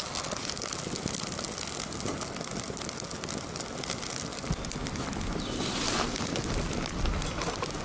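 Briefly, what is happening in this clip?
Wood fire crackling in a small steel Petromax firebox stove as shavings and kindling catch.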